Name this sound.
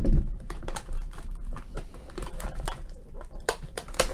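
shrink wrap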